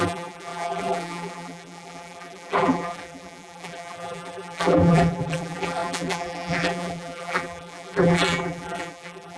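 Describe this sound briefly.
Large metal-framed window panels being shifted and set down against wooden boards: irregular knocks, bangs and scrapes.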